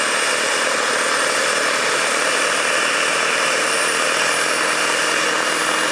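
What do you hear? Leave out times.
Jakadofsky Pro 6000 model gas turbine of a large-scale RC Eurocopter EC-120 helicopter running, a high turbine whine over a steady rush of rotor and exhaust.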